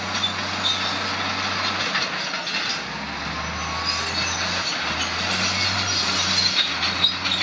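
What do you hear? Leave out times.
Bulldozer working, its engine running with steady clanking and squeaking from its steel tracks.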